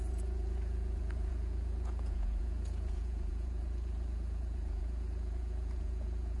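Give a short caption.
2017 Honda Accord coupe's 3.5-litre V6 with a Borla axle-back exhaust, remote-started.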